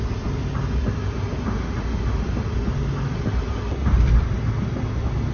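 Road noise inside a car at highway speed: a steady low rumble of tyres and engine, with a louder bump about four seconds in.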